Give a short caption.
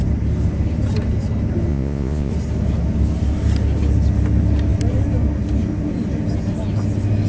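Steady low rumble of a Thalys TGV high-speed train running at speed, heard inside the passenger car, with passengers talking in the background.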